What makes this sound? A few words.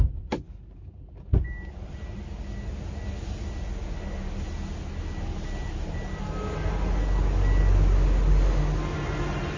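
road traffic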